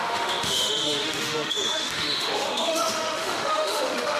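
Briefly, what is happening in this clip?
A basketball being dribbled and bouncing on a hardwood sports-hall floor during play, with players' and spectators' voices echoing in the hall.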